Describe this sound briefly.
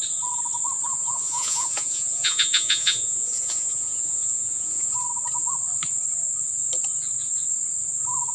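Steady high-pitched insect drone with a bird calling over it.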